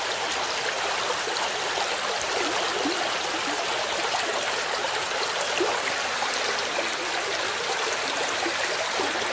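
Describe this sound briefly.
Steady, even rushing noise with no breaks, of the kind running water or a stream makes.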